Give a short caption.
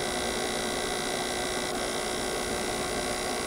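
A steady hum made of several held tones, unchanging in pitch and level.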